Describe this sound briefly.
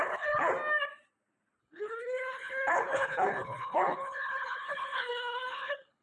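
A dog howling in about five long, fairly level calls with pauses between them, broken by short barks.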